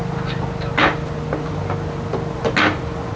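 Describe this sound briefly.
A cleaver knocking on a wooden chopping board while cutting garlic cloves.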